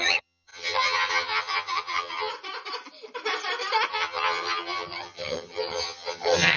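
A cat's drawn-out yowl ends, cut off about half a second in. Then a person laughs hard in quick repeated bursts for about six seconds. It ends with a short, loud burst just before silence.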